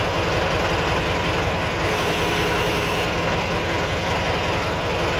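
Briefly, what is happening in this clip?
Backhoe loader's engine running steadily while its hydraulic arm is worked.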